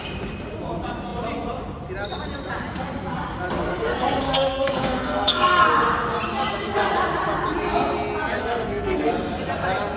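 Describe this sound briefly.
A badminton doubles rally in a large, echoing sports hall: a series of sharp racket strikes on the shuttlecock at irregular intervals.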